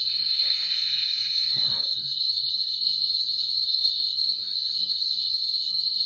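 Giant crickets (jing krong) calling at night: a loud, steady, high-pitched trill, with a second insect chirping about two to three times a second beneath it.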